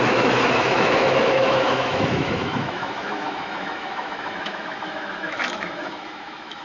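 A yellow Seibu commuter train running past close by and pulling away: the rumble and wheel noise with a steady hum fade from about one and a half seconds in. A brief high squeak comes near the middle.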